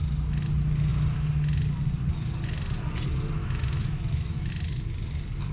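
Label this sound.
spoon and bowl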